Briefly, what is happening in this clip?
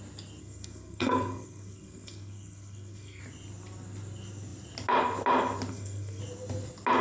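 A wooden rolling pin knocking on a wooden board while stuffed dough is pressed and rolled out. There are four sharp wooden knocks.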